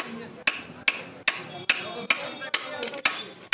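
Hammer blows on a diesel engine's steel timing gear, driving it onto its keyed shaft. About a dozen sharp, even strikes, a little over two a second, with a quicker run of three near the end.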